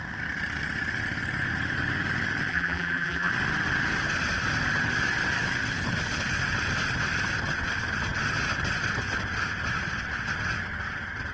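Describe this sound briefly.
Motorcycle engine running on the road, heard from the bike itself with road and wind noise, among other motorcycles riding in a group.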